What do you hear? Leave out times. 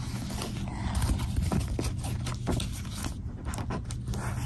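Sticker sheets and their packaging being handled.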